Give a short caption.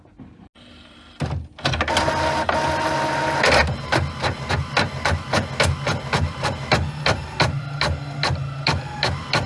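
Home printer starting a print job: after a short near-silent pause it whirrs as it pulls in the page.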